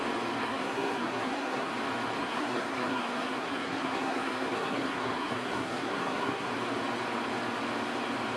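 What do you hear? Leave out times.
Metal lathe running steadily.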